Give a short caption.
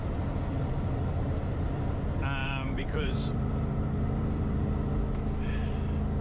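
Heavy truck's diesel engine and road noise heard from inside the cab, a steady drone while cruising at highway speed.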